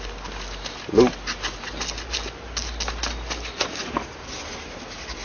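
Hook-and-loop backing crackling and rasping as a soft interface pad and sanding disc are pressed and smoothed onto a dual-action sander's pad by hand: a run of quick, sharp clicks and scratches with the sander switched off.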